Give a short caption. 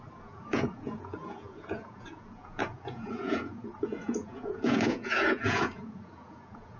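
Scissors cutting the tape on a cardboard shipping box and the box being opened by hand: scattered sharp clicks and knocks.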